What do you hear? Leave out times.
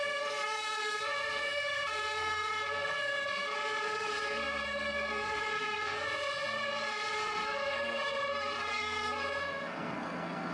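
German fire engines' two-tone sirens, switching back and forth between a high and a low note, with two sirens sounding at once out of step, over diesel truck engines.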